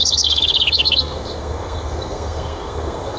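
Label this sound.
bird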